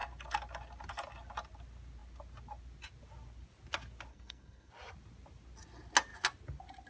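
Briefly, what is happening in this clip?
Plastic clicking and crinkling as hands handle a glow starter and fit it into a small fluorescent light fixture, with fingernails tapping on the plastic.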